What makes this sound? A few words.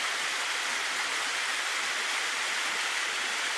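waterfall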